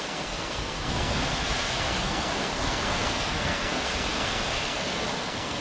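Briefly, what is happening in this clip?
Steady rush of a waterfall about 60 metres tall plunging into its pool, heard from the beach in front of it. It runs on unbroken, swelling slightly at times.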